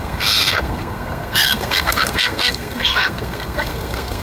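Black-headed gulls calling around a flock being fed bread: one harsh, high call about half a second in, then a quick run of several overlapping calls between about one and a half and three and a half seconds in.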